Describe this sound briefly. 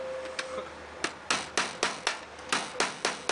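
Hammer driving nails through aluminum fascia.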